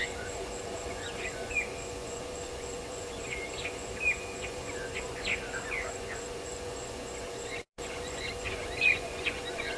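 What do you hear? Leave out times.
Wild birds calling.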